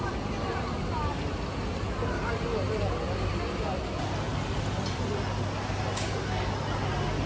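Street ambience: people chatting nearby over a steady low traffic rumble, with one brief sharp clatter near the end.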